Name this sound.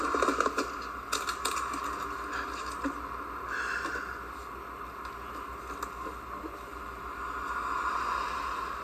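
cello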